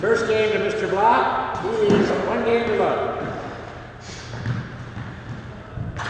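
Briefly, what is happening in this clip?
Squash rally.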